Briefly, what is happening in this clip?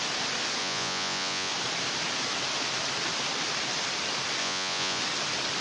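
Shallow stream flowing in small cascades over sloping rocks: a steady, unchanging rush of water.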